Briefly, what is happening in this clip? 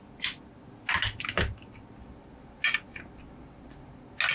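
Large plastic building blocks being handled and pressed together.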